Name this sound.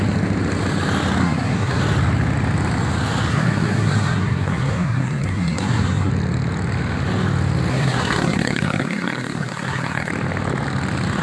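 motorcycle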